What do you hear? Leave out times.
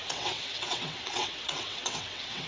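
Chopped onion sizzling in hot oil in a metal wok.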